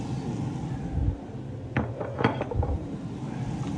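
Onions sizzling in oil in a Finex cast iron skillet, with a spoon knocking and clinking against the pan several times about halfway through as they are stirred.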